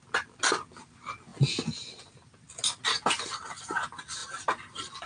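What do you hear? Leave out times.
A small cardboard toy box turned over and pried open by hand.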